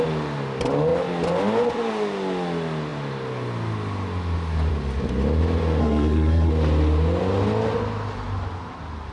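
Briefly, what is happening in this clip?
Toyota GT 86's 2.0-litre flat-four boxer engine breathing through a Milltek sport exhaust, revved in a series of quick blips that rise and fall sharply.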